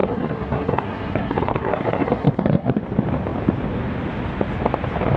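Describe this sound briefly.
A large fireworks display.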